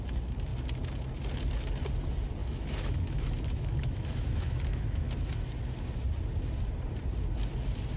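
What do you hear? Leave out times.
Heavy rain pattering on a car's windshield and roof, over the steady low rumble of the car and its tyres on a wet road, heard from inside the cabin.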